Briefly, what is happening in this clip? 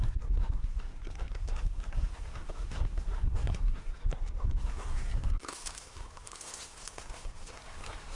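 Footsteps crunching over dry, rocky ground.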